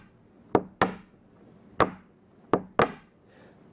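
Sharp knocks on a hard surface keeping a steady beat, about one a second, with a quick extra knock just before every other beat.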